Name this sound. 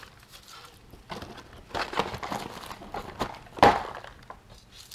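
Mylar bag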